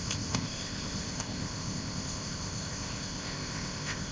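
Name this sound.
traffic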